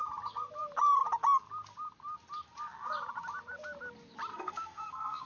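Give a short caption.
Zebra dove (perkutut) cooing.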